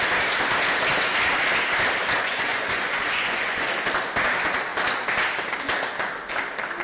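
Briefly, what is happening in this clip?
Audience applauding.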